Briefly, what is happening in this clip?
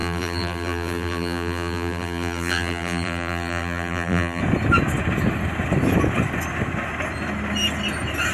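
Caterpillar D6D crawler dozer running, its diesel engine working under load while the steel tracks clank and clatter.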